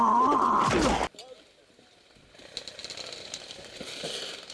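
A loud, wavering vocal cry that cuts off abruptly just over a second in. After a brief near silence come faint rattling and scattered clicks.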